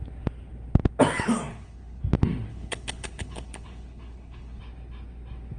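Cat panting open-mouthed like a dog, short breaths in a steady rhythm, with a loud breathy rush about a second in and another shortly after.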